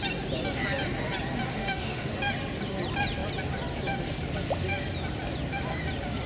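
Birds calling: many short, quick chirping and honking calls over a steady low rumble.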